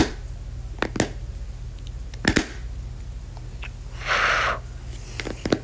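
Sharp taps and clicks close to a phone's microphone as the phone is handled, mostly in quick pairs, with a short rustle or breath-like hiss about four seconds in.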